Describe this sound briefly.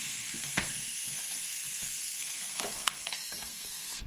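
Thin slices of beef sizzling on a hot ridged grill pan, with a few sharp clicks of metal tongs against the pan.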